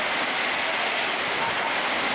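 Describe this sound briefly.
Very heavy rain pouring onto paving and a road: a dense, steady hiss of splashing water that does not let up.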